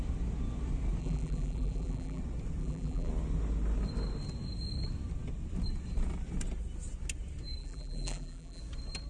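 Car on the move, heard from inside the cabin: a steady low rumble of engine and road noise. A few sharp clicks come about two-thirds of the way through, and a faint thin high tone sounds twice.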